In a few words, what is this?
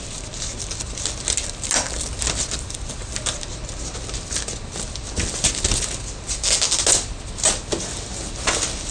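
plastic wrapping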